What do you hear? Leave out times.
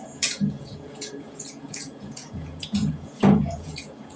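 Eating by hand: fingers squishing and scooping rice on a plate, with many small wet clicks and taps.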